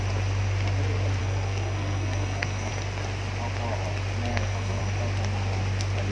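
Steady rain falling, with scattered drop ticks, faint voices of people in the background and a low steady hum underneath.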